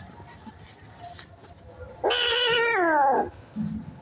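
A cat in a fight lets out one loud yowl about two seconds in. The call holds steady for most of a second, then slides down in pitch and stops.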